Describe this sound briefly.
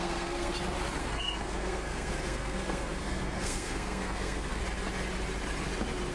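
Narrow-gauge train on the move, heard from the cab of its diesel locomotive: a steady engine hum under continuous wheel and rail noise.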